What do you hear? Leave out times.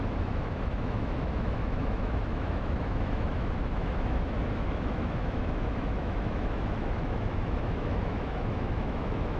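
Jog Falls in heavy monsoon flow, a steady rushing of falling water that does not change, heaviest in the low end.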